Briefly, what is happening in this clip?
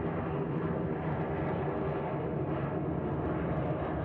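Boeing 737-800's twin CFM56-7B turbofan engines at climb-out thrust passing low overhead just after takeoff.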